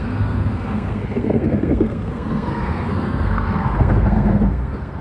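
A car passing on the street, its engine and tyre noise swelling and fading, with wind buffeting the microphone.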